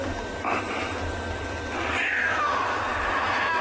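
Lion cub giving one faint, high distress call that falls in pitch, starting about two seconds in: a call of desperation to its mother. A single sharp click comes shortly after the start.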